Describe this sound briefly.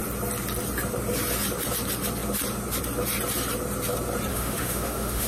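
Seasoning shaken from a spice shaker onto raw chicken wings in a plastic container: faint pattering with a few soft clicks, over a low steady hum.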